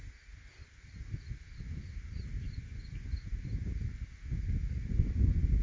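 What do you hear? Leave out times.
Outdoor ambience dominated by wind buffeting the microphone.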